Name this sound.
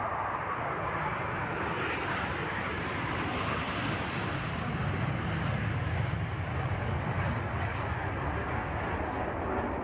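jet aircraft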